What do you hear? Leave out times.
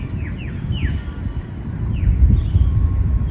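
Birds calling with repeated short, falling whistles, over a low diesel engine drone.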